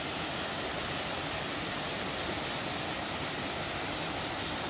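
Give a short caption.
Waterfall pouring down steep rock slabs into a plunge pool.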